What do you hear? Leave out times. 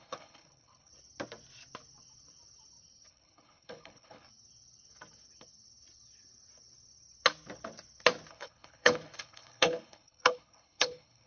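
Repeated sharp strikes of a hand tool on wood.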